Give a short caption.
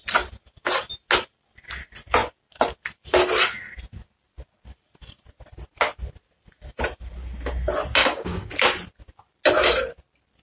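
Metal slotted spatula scraping and clinking against a frying pan while stirring squid pieces in a thick masala, in irregular strokes with short pauses between them.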